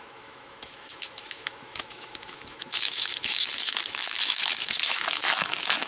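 Foil wrapper of a 2020 Donruss baseball card pack being torn open by hand. A few light rustles and clicks at first, then from about two and a half seconds in, loud crinkling and tearing of the foil.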